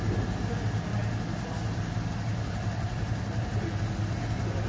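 An engine running steadily at idle: a low, even hum that holds the same pitch throughout.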